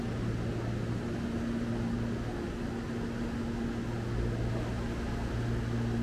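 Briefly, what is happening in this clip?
Electric commuter train at a station platform, humming steadily.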